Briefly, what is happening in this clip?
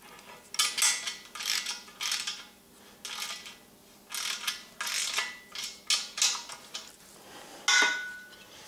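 Steel caster wheels, bolts and nuts clinking and clanking against the shop crane's steel frame as they are handled and fitted, in many short scattered clicks.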